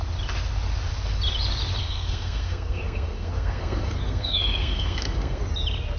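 Birds chirping in short scattered calls over a steady low rumble of outdoor background noise.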